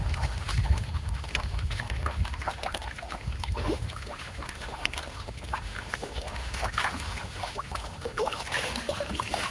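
Dense school of Nile tilapia splashing and slapping at the water surface in a feeding frenzy: a constant, irregular patter of small splashes over a low steady rumble.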